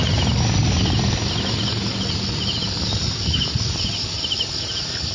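An insect chirping steadily in the vegetation: short, high, pulsed chirps repeating about twice a second, over a low steady background rumble.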